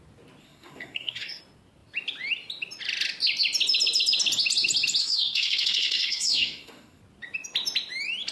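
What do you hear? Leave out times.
European goldfinch singing.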